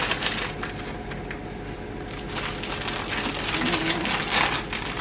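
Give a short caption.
Irregular light clicks, taps and rustling as sticky dark muscovado sugar is broken off in chunks and dropped into a bowl being weighed.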